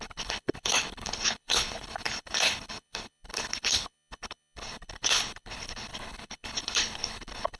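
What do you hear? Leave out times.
Tarot cards being drawn from a deck fanned out on a cloth and laid down.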